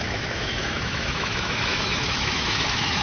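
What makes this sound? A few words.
waterfall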